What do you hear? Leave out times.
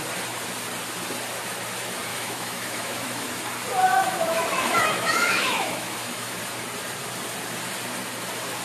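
Children playing in a swimming pool.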